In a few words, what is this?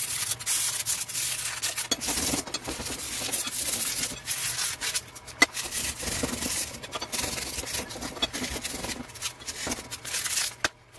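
sandpaper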